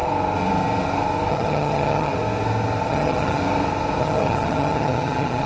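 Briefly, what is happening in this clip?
Running noise from underneath a Dodge Ram pickup driving at speed: tyres on the road, the front axle and driveline turning, and air rushing past, a steady rumble with a constant whine.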